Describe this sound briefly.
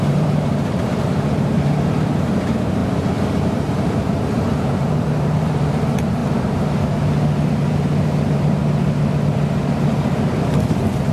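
Bus cabin noise while driving at highway speed: a steady low engine drone over constant road and tyre rumble.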